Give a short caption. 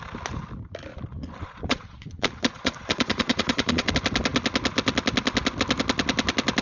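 Planet Eclipse Geo 2 electropneumatic paintball marker firing long strings of rapid, evenly spaced shots on compressed air, with brief breaks between strings.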